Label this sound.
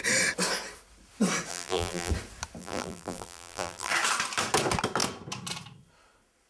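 crying boy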